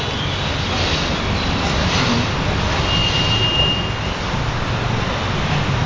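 Steady street traffic noise, a continuous rumble of passing vehicles, with a brief high tone about two and a half seconds in.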